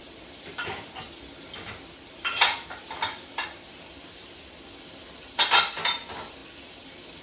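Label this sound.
dishes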